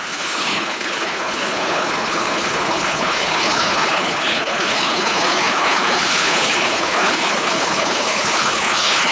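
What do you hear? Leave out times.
Steady jet engine noise from a Boeing 777 airliner rolling along the runway.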